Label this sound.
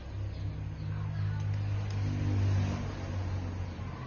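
engine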